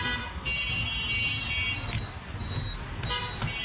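Vehicle horns honking in street traffic over a steady low traffic rumble, with sharp knife chops into toddy palm fruit on a wooden block, one about halfway through and one near the end.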